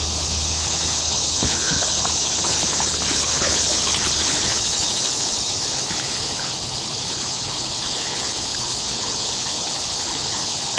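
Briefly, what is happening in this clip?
Dogs playing chase.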